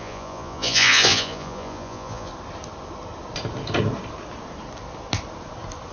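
Plastic K'nex pieces being handled: a short rattling rustle about half a second in, a softer shuffle in the middle, and one sharp click near the end.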